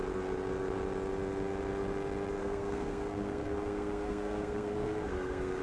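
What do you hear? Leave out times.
Motorcycle engine running under steady acceleration at highway speed.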